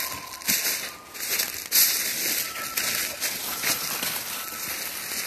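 Footsteps crunching irregularly through dry leaves and pine straw, with brush rustling.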